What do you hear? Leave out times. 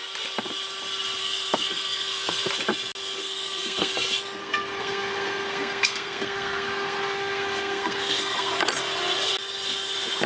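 Wooden beams and a metal combination square being handled on a wooden tabletop: scattered light knocks and taps. Under them runs a steady hum and a high hiss that stops and starts.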